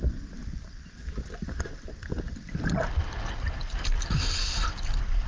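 Water sloshing and gurgling around a spearfisher's camera as he swims at the surface: a low muffled rumble with scattered knocks and a brief hiss of splashing water.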